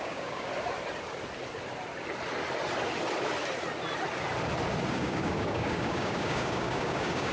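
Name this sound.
ocean waves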